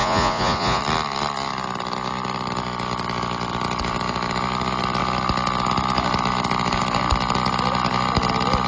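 Small two-stroke engine on a homemade motorised roller skate, idling steadily once it settles from a brief unsteady rev in the first second or two.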